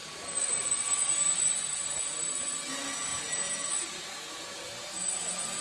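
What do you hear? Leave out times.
Small electric motor and propeller of an indoor foam RC model plane running with a steady thin high whine, its pitch shifting as it flies, echoing in a large sports hall. Voices murmur in the background.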